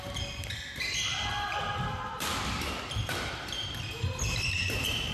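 Badminton doubles rally on a wooden indoor court: several sharp racket strikes on the shuttlecock, with sports shoes squeaking and feet thudding on the floor between them.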